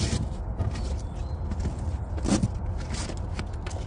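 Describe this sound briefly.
Grey nylon sleeping pad being rolled up by hand: its fabric rustles.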